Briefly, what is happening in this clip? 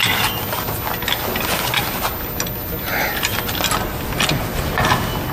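Scattered metallic clicks and ticks of a machine's gears and levers being worked by hand, coming at irregular intervals.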